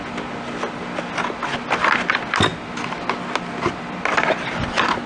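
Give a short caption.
Unpacking noises: a model helicopter canopy being worked out of foam packing in a cardboard box, a string of light scrapes, rustles and knocks.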